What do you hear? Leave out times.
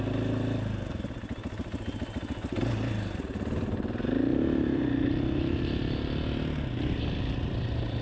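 2018 KTM 500 EXC-F's single-cylinder four-stroke engine running as the dirt bike pulls away and rides on. Its pitch rises and falls repeatedly with throttle and gear changes.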